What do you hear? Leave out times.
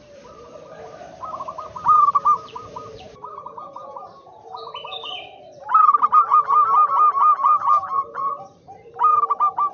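Male zebra dove (perkutut) singing in breeding condition.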